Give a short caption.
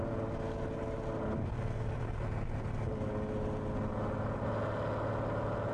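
Ferrari GTC4Lusso's V12 with a Capristo aftermarket exhaust, running at a steady cruise on the road, its note stepping up and down in pitch several times. Tyre and wind noise runs underneath.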